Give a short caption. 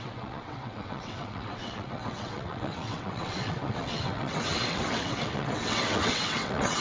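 Lambton Colliery no.29, an 0-6-2 steam tank locomotive, running with its train towards the listener. Its exhaust beats grow steadily louder as it approaches.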